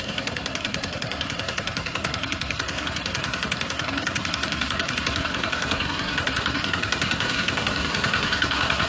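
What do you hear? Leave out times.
Single-cylinder diesel engines of Kubota ZT155 walking tractors chugging steadily under load while hauling.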